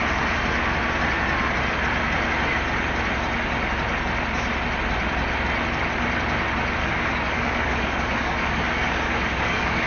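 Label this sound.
wheel loader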